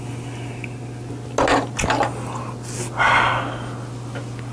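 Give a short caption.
Close-up chewing of boiled white whelk meat.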